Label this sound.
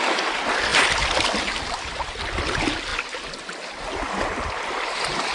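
waves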